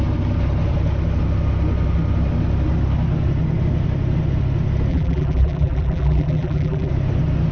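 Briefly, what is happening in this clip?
UTB Universal 445 DT tractor's four-cylinder diesel engine running loud and steady, heard from the driver's seat.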